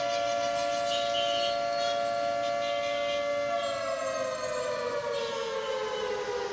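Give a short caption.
A loud wailing siren.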